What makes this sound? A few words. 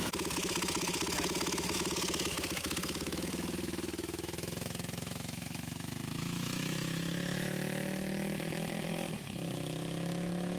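dirt bike engine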